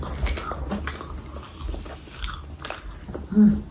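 Close-up chewing and biting into pieces of martabak manis, the thick sweet pancake, with soft, irregular crunchy clicks scattered through. A brief voice sound about three and a half seconds in.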